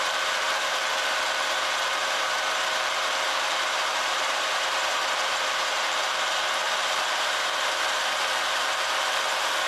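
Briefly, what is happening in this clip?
Vertical milling machine running steadily: an even mechanical noise with a constant whine that does not change.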